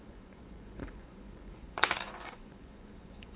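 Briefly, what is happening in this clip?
Small sharp clicks as a plastic spudger is worked around the seam of a Samsung Galaxy S4, its plastic retaining clips snapping loose.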